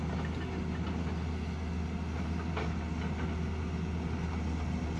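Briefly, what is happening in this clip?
Tata Hitachi Zaxis 220 excavator's diesel engine running steadily under hydraulic load while it moves stone. A few sharp knocks of rock against the steel bucket come through it.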